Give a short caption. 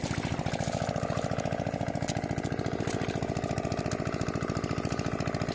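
A small engine running steadily at an even speed, with a slight wavering in its tone now and then.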